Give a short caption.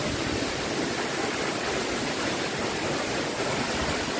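Waterfall pouring onto a rock shelf: a steady, unbroken rush of falling and splashing water.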